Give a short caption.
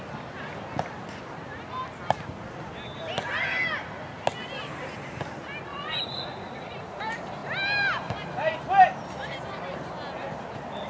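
Distant, unintelligible shouts and calls from players and sideline spectators at a girls' soccer match. Several drawn-out calls rise and fall in pitch over a steady outdoor background.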